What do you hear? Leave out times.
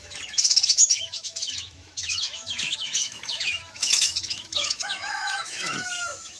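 A flock of budgerigars chattering in rapid high chirps, with wings flapping as the birds fly in to feed.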